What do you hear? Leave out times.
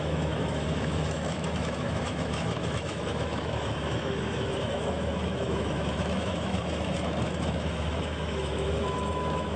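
Bobcat T590 compact track loader's 66 hp Doosan diesel engine running steadily while the machine drives and turns on its rubber tracks.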